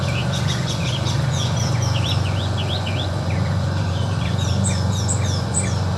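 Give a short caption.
Small birds chirping in many short, quick calls throughout, over a steady low hum.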